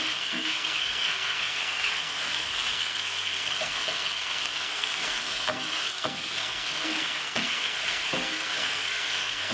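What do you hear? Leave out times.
Minced beef with onions and spring onion sizzling steadily in a hot frying pan as it browns, stirred with a wooden spoon that knocks and scrapes against the pan now and then.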